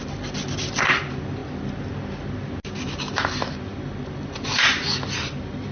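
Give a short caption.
Kitchen knife slicing through peeled chayote (chow chow) and tapping the wooden cutting board.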